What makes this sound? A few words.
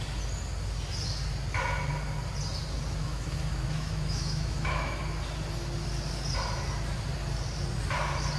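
animal calls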